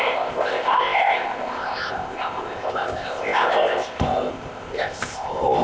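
Players and spectators shouting over each other during a football goalmouth scramble, with a few sharp thuds of the ball being kicked, one about five seconds in.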